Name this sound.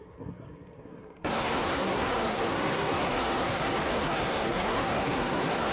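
jet engine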